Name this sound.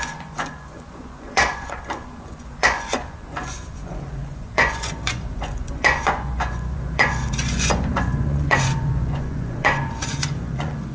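English wheel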